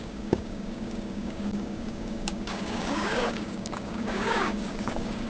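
A zipper drawn in two short rasping pulls about three and four and a half seconds in, after a couple of sharp clicks, over a steady low hum.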